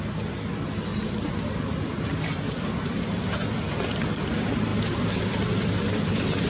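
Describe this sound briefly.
Steady motor-vehicle engine noise that grows gradually louder.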